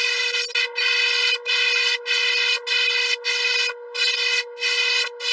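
Airbrush spraying paint: a hiss of air that starts and stops in short bursts about every half second as the trigger is worked, over a steady faint hum.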